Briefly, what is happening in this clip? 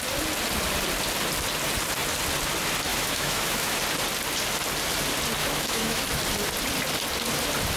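Heavy rain falling, a steady even hiss.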